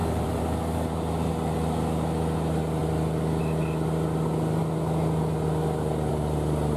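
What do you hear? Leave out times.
Scania P380 truck's six-cylinder diesel engine pulling steadily under heavy load up a climb, hauling a Kato SR-250 crane on a lowbed trailer. The engine holds a steady, even pitch throughout.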